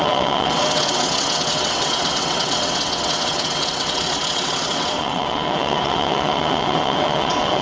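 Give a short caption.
Small turret lathe running while it machines a model diesel engine's crankcase: a steady machine hum with several held tones over a noisy cutting hiss.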